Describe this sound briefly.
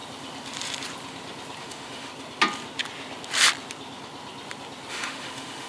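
Hand tools on a steering tie rod end being worked loose.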